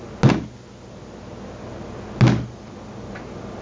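A hand banging on a tabletop twice, about two seconds apart, each a single sharp knock with a short ring after it.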